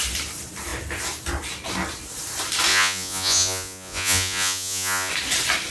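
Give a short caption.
Paper rustling and crinkling as sheets of yellow craft paper are folded and creased by hand, in irregular short rustles.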